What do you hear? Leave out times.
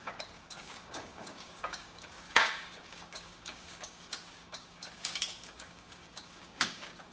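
Floor jack being pumped under the rear lower control arm, with irregular metallic clicks and clunks as the arm rises and compresses the new lowering spring.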